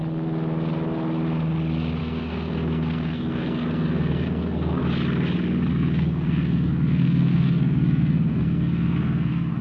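Radial piston engines of a twin-engine propeller airliner running at takeoff power as it lifts off: a steady, loud drone that swells a little louder late on and falls away at the very end.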